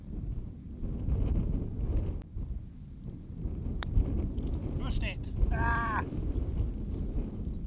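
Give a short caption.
Wind buffeting the microphone in a steady low rumble.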